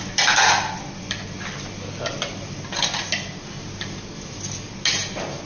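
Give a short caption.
Metal utensils clinking and scraping against cookware a few separate times.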